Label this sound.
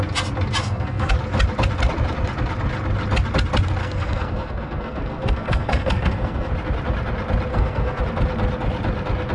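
boat engine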